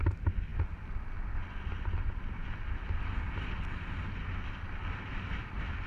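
Wind buffeting the camera microphone with a steady low rumble while a mountain bike rolls over a gravel trail, a few sharp rattles from bumps in the first second. A rushing hiss of wind and tyres on gravel grows stronger about one and a half seconds in as the bike picks up speed.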